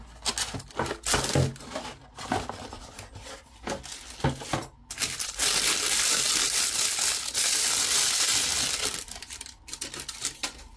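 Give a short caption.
Packaging being handled and torn open: a series of knocks and crinkles.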